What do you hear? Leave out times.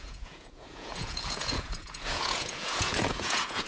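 A climber's clothing and gear rustling and scraping against granite as he moves along the rock, with small clicks and knocks.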